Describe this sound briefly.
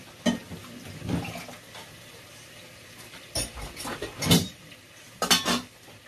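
Kitchen utensils clattering: a spoon clinks against a jar and a cooking pot, with several sharper knocks of pots and lids.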